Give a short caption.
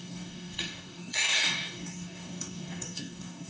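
Metal spoon and fork clinking and scraping against a ceramic plate of rice while eating: a handful of separate clinks.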